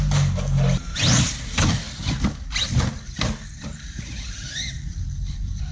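Electric motor of a radio-controlled 1/8-scale monster truck on an 8S battery, whining up in several short rising bursts as the throttle is punched, with scuffing and knocks from the tyres and chassis in between.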